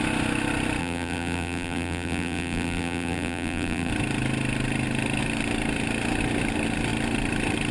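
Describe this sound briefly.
Honda ATV's single-cylinder engine running steadily at a constant trail speed, heard from the rider's helmet.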